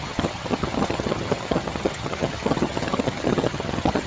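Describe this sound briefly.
Heavy rain falling steadily: a dense patter of drops with many sharper individual drop hits scattered through it.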